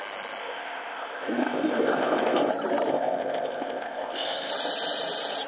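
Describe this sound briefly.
Scuba diver breathing through a regulator underwater.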